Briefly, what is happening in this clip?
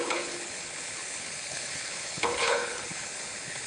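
Marinated steaks sizzling steadily on the hot stainless-steel grates of a gas grill while being turned with metal tongs, with three short metallic clinks of the tongs against the grate.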